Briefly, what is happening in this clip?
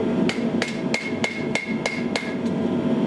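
Hand hammer striking a red-hot steel gladius blade on an anvil as it is forged.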